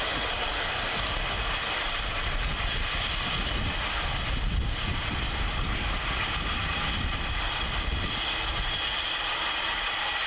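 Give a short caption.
Case Quadtrac 620 tracked tractor running under load while it pulls a cultivator and roller: a steady diesel engine note with a high whine.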